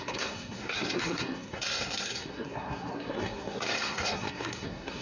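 Plates and cutlery clinking and clattering as food is served from a buffet, in a run of short knocks and clinks.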